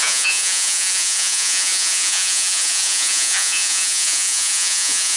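Shrimp sizzling in tomato sauce in a frying pan on a gas hob, a steady hiss. A spoon clinks against the pan a few times just under half a second in and again about three and a half seconds in.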